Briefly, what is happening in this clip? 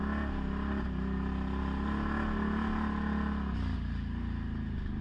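ATV engines running and revving, the pitch rising and falling again and again as the throttle is worked.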